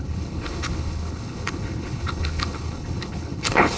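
A match is struck on a matchbox about three and a half seconds in and flares into flame with a sharp scrape and a hiss of about a second. Before the strike, a few faint ticks come from the box being handled.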